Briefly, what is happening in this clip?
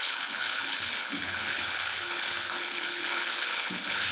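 Diced bell peppers sizzling in hot oil in a steel kadai, with the light scrapes and clicks of a spatula stirring them through the pan.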